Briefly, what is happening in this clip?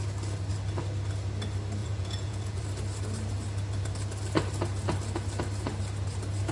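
A wire whisk stirs milk powder into a wet batter in a glass bowl.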